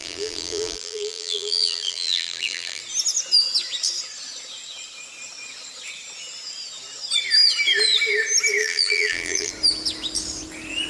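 Small birds chirping and calling over and over, with quiet outdoor background noise; the calls thin out in the middle and pick up again in the last few seconds.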